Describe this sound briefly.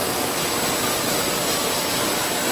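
Circular saw blade factory machinery. A milling machine cuts the blade's centre bore with faint clicks and tones.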